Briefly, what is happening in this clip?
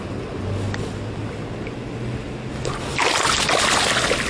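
Water splashing and sloshing in the shallows as a hooked carp thrashes while it is landed and held by hand. A handful of separate splashes.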